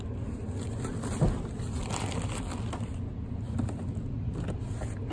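Objects being handled in a cardboard box: one sharp knock about a second in, and a short burst of cardboard handling noise near the end as a small cardboard box is lifted out, over a steady low rumble.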